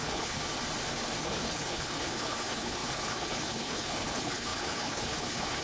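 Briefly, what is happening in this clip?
Steady rushing noise inside an underground airport people-mover car standing at a station with its doors open. A faint high tone comes and goes through it.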